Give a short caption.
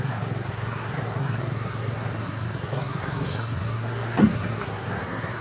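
Wild birds calling.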